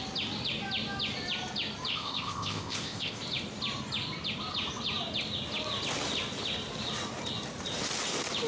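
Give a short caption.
Insects chirping in a fast, even pulse over forest ambience, with scattered faint bird calls.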